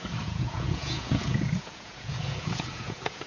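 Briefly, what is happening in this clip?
Lions growling low as they feed together on a warthog kill, in repeated deep bouts with short breaks between.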